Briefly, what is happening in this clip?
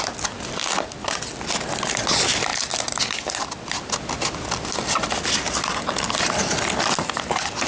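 Paper wax-pack wrapper of a 1985 Topps trading-card pack being torn and crinkled open by hand.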